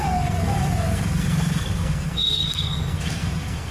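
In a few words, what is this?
traffic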